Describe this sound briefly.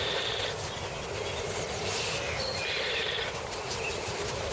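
A Weimaraner sniffing at the grass with its nose to the ground: three short, faint bouts of sniffing.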